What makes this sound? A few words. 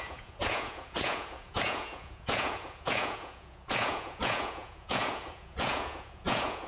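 pistol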